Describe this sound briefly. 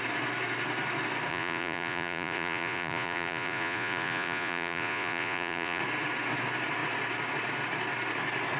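Electric espresso grinder grinding coffee beans straight into a portafilter held under its spout: a steady, unbroken grinding of motor and burrs.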